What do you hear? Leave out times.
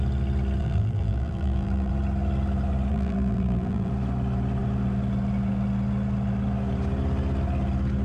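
Ferrari F430 Spider's V8 idling steadily through a Kline aftermarket exhaust, loud and even.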